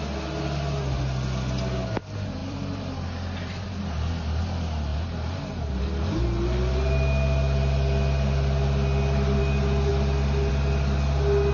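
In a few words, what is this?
telehandler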